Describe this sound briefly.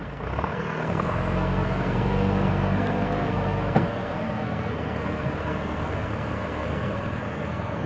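JCB 3CX backhoe loader's diesel engine running steadily as the machine works. A few sharp knocks come through.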